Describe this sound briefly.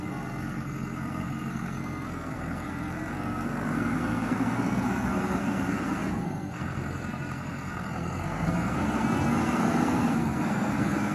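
Case IH Farmall 85C tractor's four-cylinder diesel engine running as the tractor is driven, the engine speed rising and falling several times.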